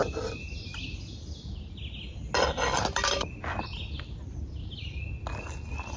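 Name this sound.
camp stove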